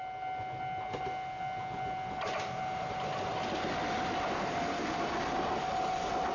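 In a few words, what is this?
crossing bell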